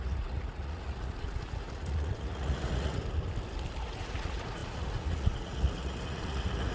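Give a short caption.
Toyota LandCruiser 4WD engine running at low speed as it drives slowly through a shallow water crossing, a steady low rumble.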